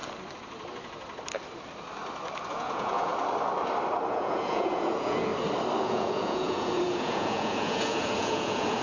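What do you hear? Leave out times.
Electric commuter train pulling into the platform.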